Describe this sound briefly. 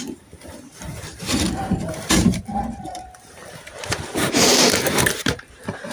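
Close handling noise: rubbing and scraping against the microphone and nearby surfaces.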